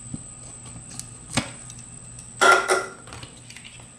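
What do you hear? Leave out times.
Scissors snipping a notch in a plastic coffee-can lid.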